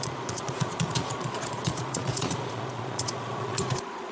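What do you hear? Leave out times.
Typing on a keyboard: irregular key clicks in quick runs and pauses, over a low steady hum.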